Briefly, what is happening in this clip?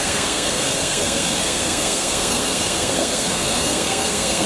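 Steam locomotive 3801, a C38 class Pacific, drifting slowly in tender-first with a steady hiss of steam and train noise that grows slightly louder as it nears.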